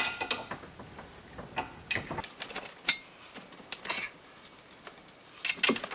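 VANOS gear on a BMW M54B30 intake camshaft being twisted back and forth by hand to work it off the cam, giving irregular metallic clicks and clinks, with the loudest click a little past the middle and a cluster near the end.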